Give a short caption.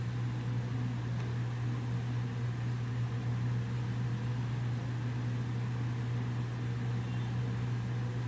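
A steady low hum throughout.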